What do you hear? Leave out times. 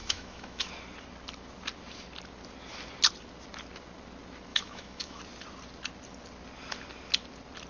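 Close-miked eating.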